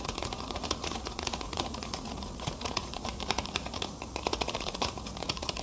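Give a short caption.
Fingers tapping quickly on a small hard object: a dense, uneven run of light clicks.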